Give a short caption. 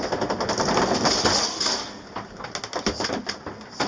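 Creaks, clicks and knocks inside a small sailboat's cabin as it works in rough seas.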